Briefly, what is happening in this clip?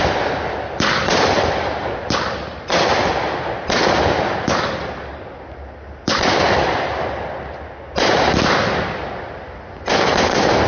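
Smoking Alien Fireworks 'Cerebrus' 200-gram consumer firework cake firing shot after shot.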